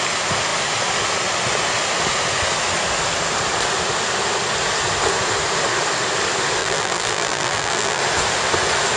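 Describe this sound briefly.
Mountain river rushing over rocks.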